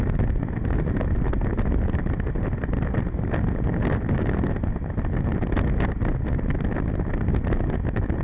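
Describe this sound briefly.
Wind buffeting the microphone of a riding motor scooter, loud and steady, with the scooter's engine and its tyres on the wet road underneath.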